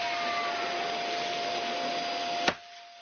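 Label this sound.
balloon pump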